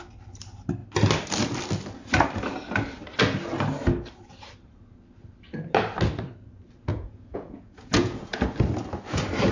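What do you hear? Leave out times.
Packing paper and plastic rustling and crinkling as items are lifted out of a cardboard moving box, with scattered knocks and thunks of objects being handled.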